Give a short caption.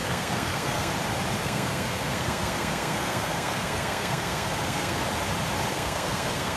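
Whitewater river rapids rushing over rocks: a steady, unbroken noise of churning water.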